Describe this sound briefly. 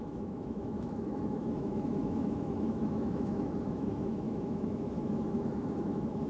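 Jet airliner cabin noise on the landing roll.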